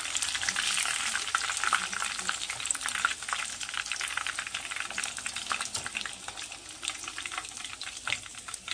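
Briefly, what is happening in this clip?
Breaded chicken fingers deep-frying in hot oil in a pan: a steady crackling sizzle.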